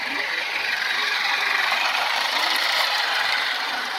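Toy train's electric motor and gears whirring, with the wheels clattering along the toy track as it pulls a string of small cars, growing louder about halfway through as it passes close and then easing off.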